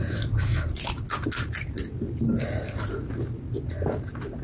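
Crisp, hollow fried pani puri shells cracking and crunching as they are broken open and bitten: a quick run of sharp crackles about a second in, then a few softer crunches and chewing.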